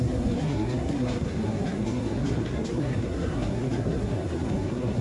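Steady low rumble of a ship's engine heard on deck, with faint irregular ticking above it.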